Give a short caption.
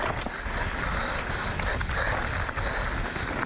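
Wind buffeting the microphone as a mountain bike descends dry dirt singletrack, with tyres rumbling over dirt and scattered clicks and knocks from the bike's chain and suspension rattling over bumps.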